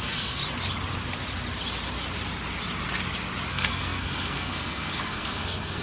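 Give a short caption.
Shiba Inu puppies scampering and tussling through dry grass.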